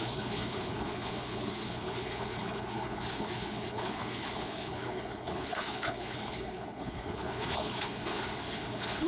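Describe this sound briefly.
Damp melamine sponge (a generic magic eraser) rubbing and scrubbing over a refrigerator's glass shelf and plastic crisper drawer, over a steady low hum. A few sharp knocks of hand or pad against the plastic come through.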